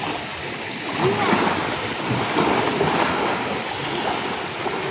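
Small lake waves lapping on a sandy shore, a steady wash, with faint voices in the background from about a second in.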